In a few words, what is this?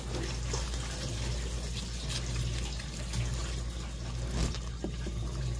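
stirring spoon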